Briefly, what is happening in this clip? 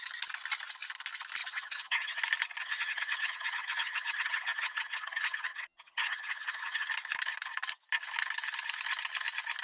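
Small wooden hand plane shaving Douglas fir, rounding the outside of a staved round pot.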